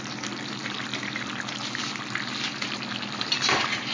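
Tomato-based chicken stew simmering in a metal pot, a steady crackling bubble. About three-quarters of the way through, one sharp clink as a spoon strikes the pot to start stirring.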